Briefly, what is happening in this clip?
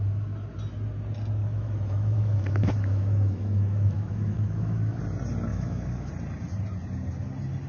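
Minibus engine running, heard from inside the driver's cab.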